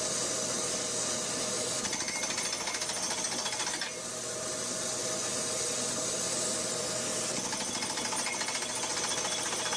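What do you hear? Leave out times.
Well-drilling rig boring into the ground: the spinning drill rod hammers steadily while air blows cuttings and dust out around the hole, making a loud, continuous rattling noise with a steady hum underneath. The sound changes abruptly in tone a few times.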